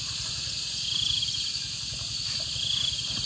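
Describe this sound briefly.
Steady high-pitched chorus of insects.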